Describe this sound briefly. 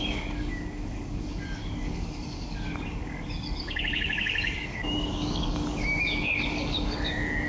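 Woodland songbirds singing in short repeated phrases, several of them ending in rapid trills, over a faint steady low hum.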